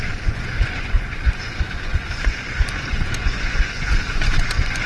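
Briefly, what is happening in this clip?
Mountain bike descending a rough dirt trail at speed: a steady rumble from the tyres and vibration, with frequent rattles and knocks as the bike bumps over rocks and roots.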